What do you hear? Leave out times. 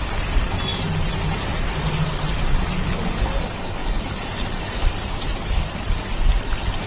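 Marinated rohu fish steaks frying in hot oil in a kadai: a steady sizzling hiss as more pieces are laid into the pan.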